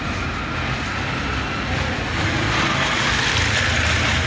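Street traffic: a steady low rumble of passing cars, swelling as a vehicle goes by about three seconds in.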